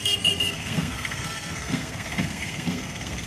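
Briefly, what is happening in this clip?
Street noise from a slow-moving procession: vehicle engines running with a steady low rumble.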